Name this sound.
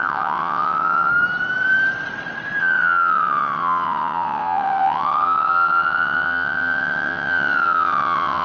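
ambulance siren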